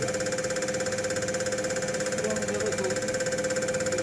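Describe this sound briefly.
Diesel injector test bench running with Bosch piezo injectors mounted: a steady machine hum with the injectors spraying into the collecting glasses.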